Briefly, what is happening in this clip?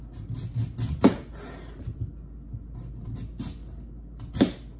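Kitchen knife slicing through a large raw sweet potato and knocking down onto a plastic cutting board.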